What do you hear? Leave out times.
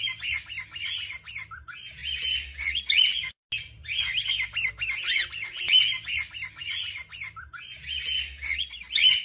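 A flock of cockatiels chattering and squawking in fast, high chirps.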